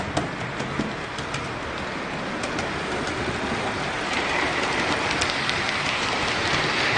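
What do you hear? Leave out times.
Model train running on the layout's track and passing close by.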